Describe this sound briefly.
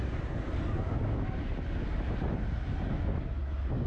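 Riding a scooter: a steady rumble of wind on the microphone with the scooter's engine running beneath it.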